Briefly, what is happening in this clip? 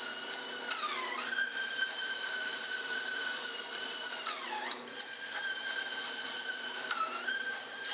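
Benchtop band saw running and cutting through a wooden wing frame.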